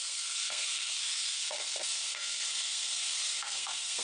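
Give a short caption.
Marinated ruffed grouse pieces sizzling in hot oil in a frying pan as they are sautéed over high heat, with clicks and scrapes of a spoon stirring against the pan.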